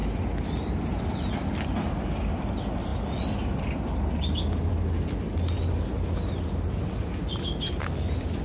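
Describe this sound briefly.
A steady, high-pitched chorus of insects singing without a break, with short faint chirps scattered over it.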